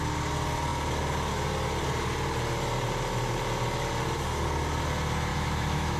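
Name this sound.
air compressor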